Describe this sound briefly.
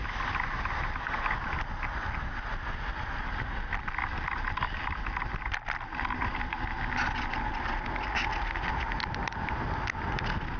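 Steady rumble of wind on the microphone and road noise from a moving bicycle, with car traffic running alongside.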